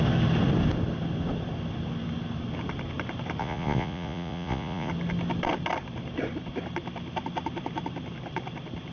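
A steady engine hum cuts off abruptly about half a second in. Then come faint scattered ticks and scuffs as a Messerschmitt Bf 109E is pushed by hand on its wheels across asphalt, with one sharp click a little after halfway.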